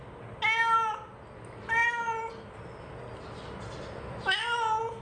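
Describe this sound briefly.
A domestic cat meowing over and over.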